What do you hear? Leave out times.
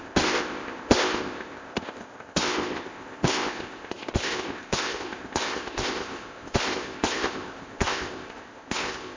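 A fireworks battery firing shot after shot.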